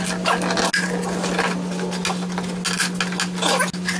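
Cut-down plastic 2-liter soda bottles being handled and fitted neck-down into holes in a wooden board: a string of irregular light clicks, taps and knocks of plastic on wood and on other bottles.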